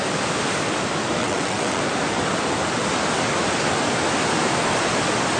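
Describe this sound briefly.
Ocean surf breaking continuously, a steady wash of white-water noise. Late on, one wave breaks close by and the sound swells briefly louder.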